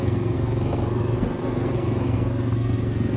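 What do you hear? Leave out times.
ATV (quad bike) engine running steadily at low trail speed.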